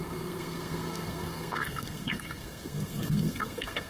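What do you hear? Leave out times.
Underwater sound.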